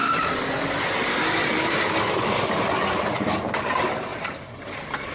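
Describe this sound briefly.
Acura CL doing a burnout, its tires spinning and squealing on the asphalt under a hard-running engine.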